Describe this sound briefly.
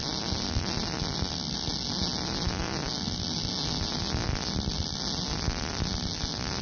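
A wire-feed welder's arc crackles and hisses steadily as a continuous bead is run on steel gussets on a mower deck support.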